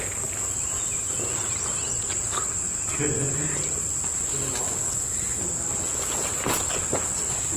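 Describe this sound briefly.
Insects droning in one steady, high-pitched band.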